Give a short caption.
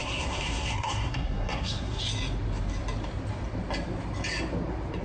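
A metal spoon scraping and clinking against a ceramic plate while someone eats.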